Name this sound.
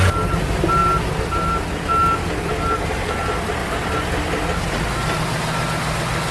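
bulldozer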